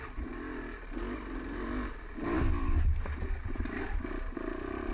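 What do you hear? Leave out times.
Dirt bike engine revving up and down while riding a rough trail.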